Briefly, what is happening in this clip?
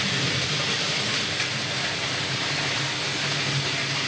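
Märklin model trains running on metal track: a steady rattle of wheels on rails over a low motor hum, swelling a little as a train comes closer.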